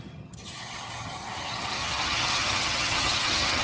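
Salsa verde poured into a hot skillet, sizzling as it hits the pan. The sizzle starts about half a second in and grows steadily louder as more sauce goes in.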